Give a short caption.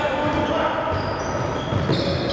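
Basketball game sounds in a large, echoing gym hall: the ball bouncing on the wooden court amid players' and spectators' indistinct voices.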